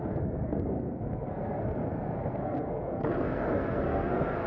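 Motorcycle riding noise: a Honda CBR 250R's single-cylinder engine running under way, mixed with wind rushing over the microphone. About three seconds in, the noise gets slightly louder and a higher hiss comes in.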